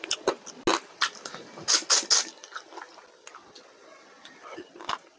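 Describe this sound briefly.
Close-miked eating of fried prawn and fish curry with rice by hand: steady chewing and biting with many sharp, wet mouth clicks and smacks.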